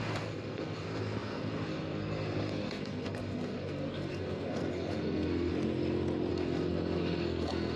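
A motorcycle engine approaching, its low hum growing steadily louder through the second half. Near the end a loud, rapidly pulsing high tone cuts in suddenly.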